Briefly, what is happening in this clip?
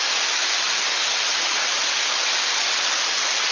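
Steam boiler safety valve blowing off in a pop test at 14 kgf/cm².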